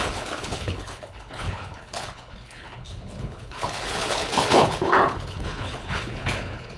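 Shiba Inu puppies play-fighting, with paws and bodies scuffling on the floor and towels. A louder stretch with short puppy cries comes about three and a half to four and a half seconds in.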